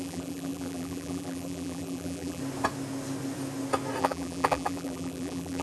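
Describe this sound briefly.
Steady machine hum.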